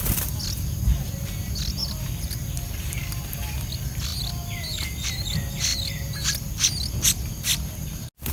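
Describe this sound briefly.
Insects droning steadily in two high, even tones, with many short high bird chirps scattered throughout.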